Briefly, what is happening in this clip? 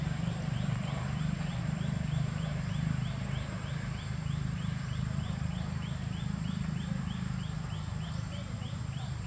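Outdoor ambience among trees: a steady low rumble.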